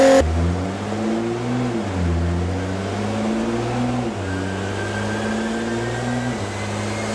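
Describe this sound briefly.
Nissan GT-R R35's 3.8-litre twin-turbo V6 on a four-wheel-drive chassis dyno. First the revs fall away with a high whine winding down.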